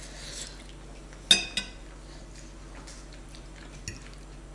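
Metal fork clinking against a ceramic pasta bowl while scooping food: two sharp ringing clinks close together about one and a half seconds in, and a fainter one near the end.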